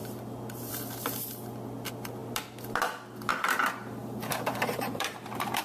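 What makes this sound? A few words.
food processor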